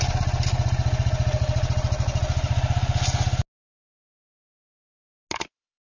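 Suzuki Gixxer SF 150's single-cylinder engine running with a steady, even beat. It cuts off suddenly about three seconds in.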